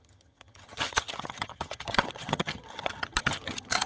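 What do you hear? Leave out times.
Close rustling, crinkling and irregular clicks from hands and clothing working right beside the microphone as a mechanic handles things inside a single-seater's cockpit.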